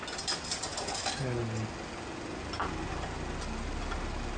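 Light metallic clicks and clinks of small hand tools handled on a steel plate, several in quick succession in the first second and a half and one more near three seconds in. A low steady hum sets in about three seconds in.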